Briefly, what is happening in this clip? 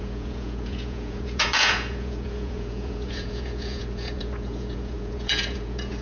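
Stainless steel plates and a knife clattering as they are handled and set down.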